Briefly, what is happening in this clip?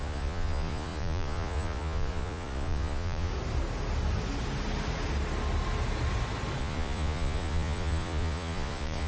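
Steady city road traffic noise, mostly a low rumble of passing cars and buses.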